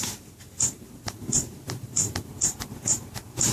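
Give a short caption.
Smartphone touch-feedback clicks as the arrows of a date picker are tapped: single sharp ticks at irregular intervals.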